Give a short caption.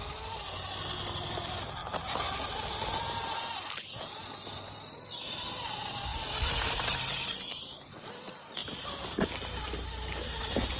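Axial SCX24 micro RC crawler's small electric motor and gears whining, the pitch wandering up and down with throttle, with sharp knocks of tyres and chassis on loose rock.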